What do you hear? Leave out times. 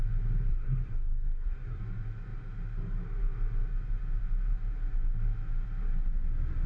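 Four-wheel-drive vehicle driving along a dirt track, heard from a camera on its bullbar.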